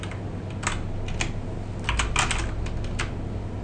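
Typing on a computer keyboard: irregular key clicks in short runs, most of them bunched in the middle seconds, as a short command is typed.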